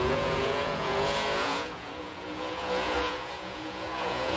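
Monster truck's supercharged V8 revving hard, its pitch sweeping sharply up at the start and then holding high and wavering.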